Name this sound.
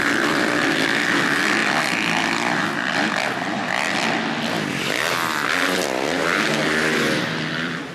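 dirt bike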